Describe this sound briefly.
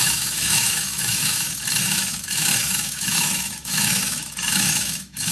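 Manual chain hoist being hauled hand over hand to lift a boat hull.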